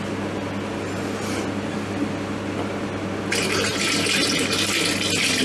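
Water poured from a plastic jug into a plastic fermenting bucket, starting about two-thirds of the way in and running on steadily. The pour tops the must up with water to 23 litres.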